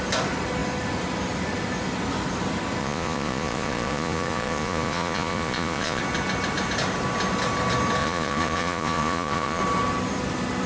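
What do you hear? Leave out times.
TCM fully automatic horizontal baler running: a steady hydraulic hum with a thin whine, broken by a few sharp metal clanks.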